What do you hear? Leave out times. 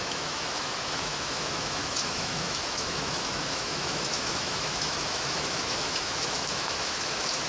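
Steady heavy rain falling, an even hiss with many small drop hits close to the microphone; no thunder.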